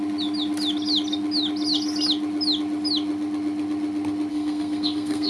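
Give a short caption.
Domestic chicken chicks peeping: runs of short, high, falling peeps, coming in bursts through the whole stretch, over a steady low hum.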